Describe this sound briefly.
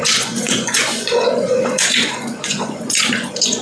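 Wet, sticky chewing and lip-smacking of collagen-rich balbacua beef stew eaten by hand, in irregular smacks and clicks.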